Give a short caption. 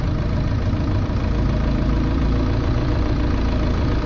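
Car running with a steady low rumble of engine and road noise, picked up through a car-mounted action camera's microphone with wind noise on it.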